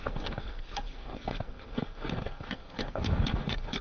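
A metal snow probe being jabbed down through deep snow, giving a run of sharp clicks that come about four a second in the second half as its tip strikes the hard surface beneath. The clear ring tells the prober he has reached the asphalt of the buried road.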